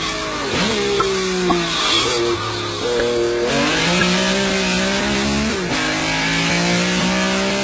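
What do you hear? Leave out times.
Ferrari 275 GTB's V12 engine driven hard at high revs, its pitch climbing in each gear and dropping at each upshift.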